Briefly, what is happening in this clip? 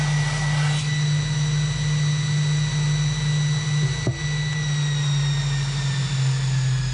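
Belt grinder motor running with a steady hum and whine.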